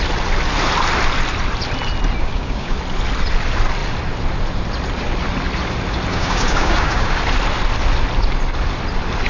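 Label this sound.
waves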